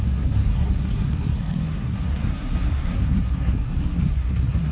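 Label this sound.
vehicle engine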